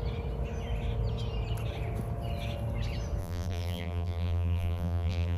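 Small birds chirping and calling over and over, over a steady low rumble.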